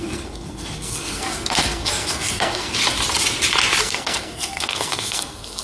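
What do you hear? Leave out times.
A square sheet of paper being folded and creased by hand into an origami crane: irregular crisp rustles and crackles.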